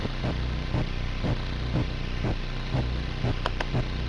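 Engine running steadily with a low hum and a regular knock about twice a second, and two sharp clicks a little before the end.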